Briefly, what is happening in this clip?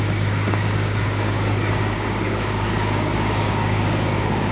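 IMT 539 tractor's three-cylinder diesel engine running steadily as it pulls a trailer loaded with logs, with a few brief knocks.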